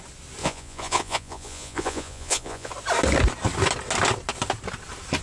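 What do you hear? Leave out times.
Handling of a clear plastic craft storage box: irregular sharp plastic clicks and soft knocks, with light rustling between them.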